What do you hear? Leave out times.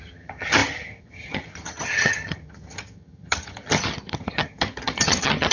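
A series of sharp knocks and bangs.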